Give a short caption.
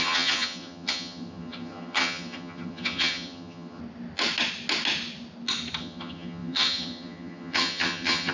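Click-type torque wrench ratcheting and clicking as main bearing cap bolts are brought up to torque: sharp metallic clicks in irregular groups, several in quick pairs.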